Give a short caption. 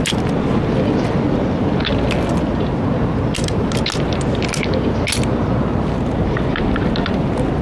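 A revolver being loaded by hand: cartridges taken from a belt pouch and slipped into the open cylinder, giving about ten short, sharp metallic clicks and taps at uneven intervals.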